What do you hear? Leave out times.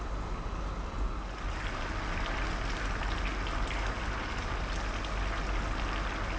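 Pig trotters simmering in adobo sauce, the liquid bubbling and popping in the pot.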